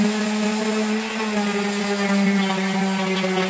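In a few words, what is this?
palm sander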